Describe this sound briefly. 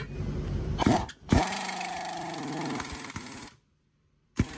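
Metal clicks and clanks from a hand-built screw press working a truck tyre's bead off its steel rim, over a steady low machine hum.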